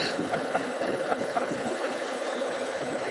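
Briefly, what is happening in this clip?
Radio-controlled scale-model construction vehicles running: a steady whirring hum of small electric motors.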